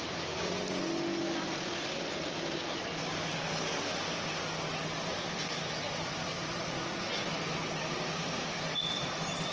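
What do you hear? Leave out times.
Twin diesel engines of a Mangusta 108 motor yacht running at low speed as she manoeuvres into her berth, a steady low hum.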